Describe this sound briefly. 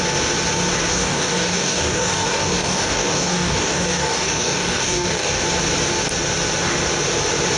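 Steady hum and hiss of running machinery.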